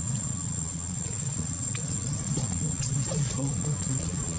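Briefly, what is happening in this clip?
Outdoor ambience: insects trilling steadily at one high pitch over a low rumble.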